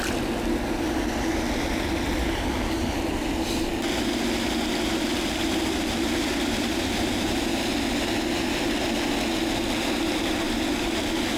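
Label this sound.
wind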